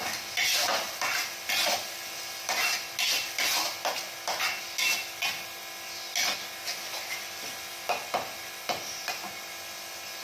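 Metal ladle stirring spice paste in a metal wok, with irregular clinks and scrapes against the pan over a steady sizzle as the paste is sautéed. The stirring stops about nine and a half seconds in, leaving only the sizzle.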